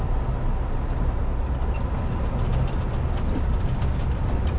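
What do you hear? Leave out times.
MAN TGX semi truck on the move: a steady low diesel drone with road noise.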